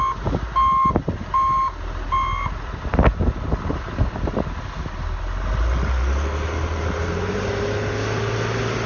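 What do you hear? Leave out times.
John Deere 544H wheel loader's diesel engine revving as it works snow with its pusher blade, with several heavy clunks and knocks.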